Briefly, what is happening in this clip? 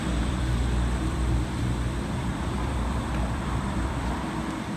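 Street traffic.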